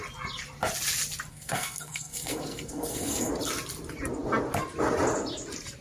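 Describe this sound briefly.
Steel cleaver chopping skinned frog meat on a wooden stump chopping block: about seven sharp chops at uneven intervals.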